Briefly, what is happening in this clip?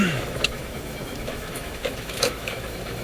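Car cabin noise while driving: a steady low engine and road hum.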